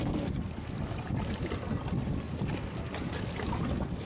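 Water pouring and dripping out of a just-hauled plastic stone crab trap, with short knocks and clicks as the trap is handled, a sharper knock about a second in, over wind on the microphone.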